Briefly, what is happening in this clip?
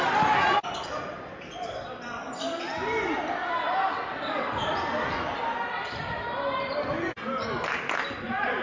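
Live gym sound at a basketball game: a basketball bouncing on the hardwood court again and again, with voices of players and spectators calling out, echoing in the large hall.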